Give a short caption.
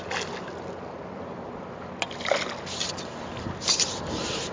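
A landing net holding a small bream is lifted out of the river and brought onto the grassy bank.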